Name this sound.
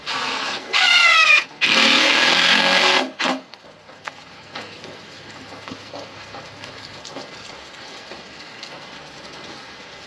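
power drill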